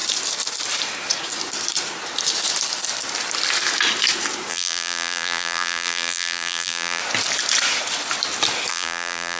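Gloved hand squeezing and pressing raw chicken thighs in their marinade in a metal tray: faint wet squishing with irregular sticky crackles and pops, easing off near the end.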